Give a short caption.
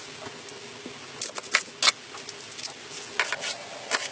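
An onion being cut and peeled by hand: its dry papery skin crackles and a knife clicks through it and against a wooden board, in a scatter of short, sharp crackles and clicks. A wood fire burns close by.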